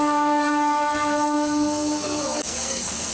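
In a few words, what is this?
train horn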